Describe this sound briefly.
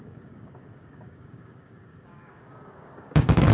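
Aerial fireworks.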